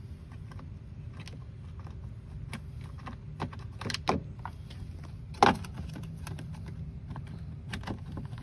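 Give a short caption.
Scattered clicks and knocks of hands handling a washing machine's plastic belt cover and its loosened bolts.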